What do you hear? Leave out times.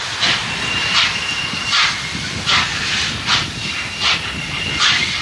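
Norfolk & Western J-class 611 steam locomotive at close range.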